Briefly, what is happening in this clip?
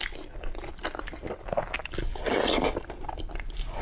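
A person biting into and chewing sauce-coated fatty pork held in the hands, in a rapid, irregular run of short bites, crunches and chewing sounds.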